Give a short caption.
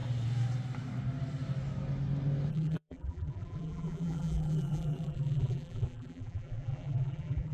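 Aston Martin Vantage race car's twin-turbo 4.0-litre V8 running hard on track, its pitch stepping up and down through gear changes.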